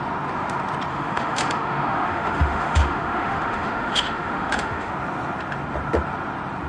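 Hard plastic case of a 115-in-1 screwdriver bit set being handled and its clear lid closed: a scatter of sharp plastic clicks and light knocks, the sharpest near the end, over steady background noise.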